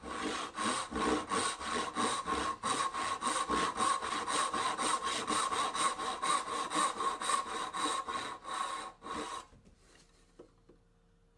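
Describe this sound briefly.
Dovetail saw cutting the sides of dovetail tails by hand, in runs of quick, even back-and-forth strokes through the wood.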